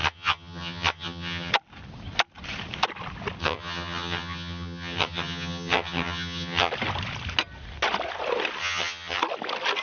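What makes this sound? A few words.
ice chopping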